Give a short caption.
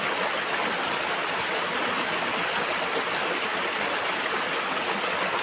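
Shallow stream running over rocks, a steady rushing babble.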